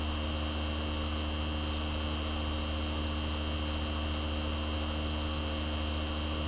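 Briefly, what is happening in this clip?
Steady electrical hum, a deep drone with several fainter steady higher tones over it and a light hiss, unchanging throughout.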